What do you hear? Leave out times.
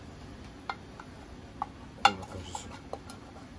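A utensil scraping and clicking against a square UNIFLAME aluminium camp cooker, stirring curry powder as it dry-roasts over a small gas stove.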